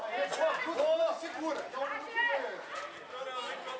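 Voices of several people shouting and calling out over one another, as spectators and coaches do at a grappling match.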